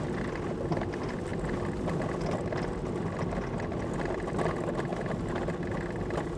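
Car driving, heard from inside the cabin: a steady engine and road rumble with a low hum, beginning to fade near the end.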